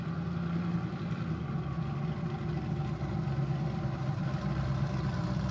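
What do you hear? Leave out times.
Twin-turbocharged 427 small-block Chevy V8 in a 1969 Camaro, driving on the street.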